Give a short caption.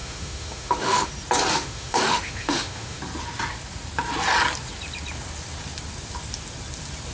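Diced potatoes sizzling in oil in a wide, shallow metal pan.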